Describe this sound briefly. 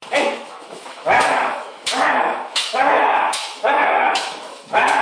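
Bite work with a German Shepherd in a small tiled room.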